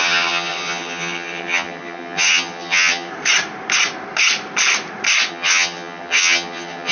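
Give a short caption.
A freshly sharpened knife slicing through a sheet of paper in a paper-cutting test of the edge.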